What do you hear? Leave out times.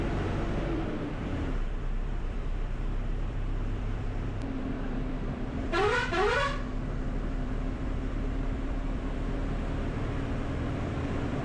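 Ashok Leyland bus's diesel engine running under way, heard from the driver's cab.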